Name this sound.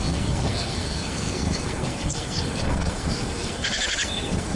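songbird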